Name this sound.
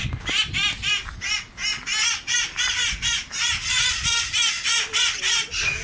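parrot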